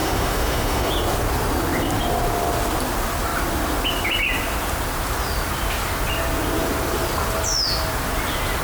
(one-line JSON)
{"title": "Hong Kong Trail Sec., Hong Kong - H017 Distance Post", "date": "2019-01-25 10:56:00", "description": "The seventeenth distance post in HK Trail, located at the east-west side of Pokfulam Village, with a pavilion nearby. You can listen to different kind of bird songs around.\n港島徑第十七個標距柱，位於薄扶林村東北面，附近有一涼亭。你可以聽到不同種類的鳥鳴。\n#Bird, #Cricket, #Bee, #Plane", "latitude": "22.26", "longitude": "114.14", "altitude": "230", "timezone": "Asia/Hong_Kong"}